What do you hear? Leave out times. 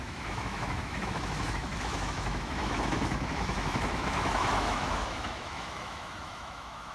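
NSW TrainLink XPT passenger train passing through the station at speed.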